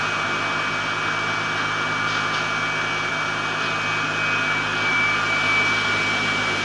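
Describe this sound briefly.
Perun MSP-1300 Skat multi-rip circular saw machine (12 circular saw blades, 22 kW) running steadily with a constant whine.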